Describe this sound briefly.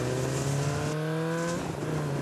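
An engine accelerating through the gears.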